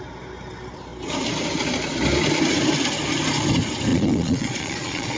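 Tracked rice combine harvester running as it crawls down into the paddy. A little over half a second in, a loud rushing noise comes in suddenly and holds over the engine.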